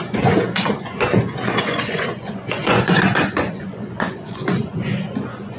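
Irregular small clicks and scrapes of an eyebrow pencil and a hand mirror being handled, with a louder cluster of clicks about three seconds in.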